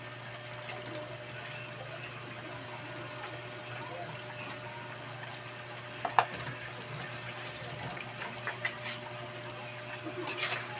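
Alamang (tiny shrimp) frying and bubbling in oil and pork fat in a metal pan, a faint crackle over a steady low hum. There is one sharp click about halfway, and near the end a metal spoon stirring and scraping against the pan in a few quick knocks.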